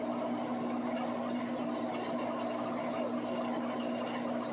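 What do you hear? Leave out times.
Aquarium filter running: steady trickling and splashing of circulating water, with a low steady hum.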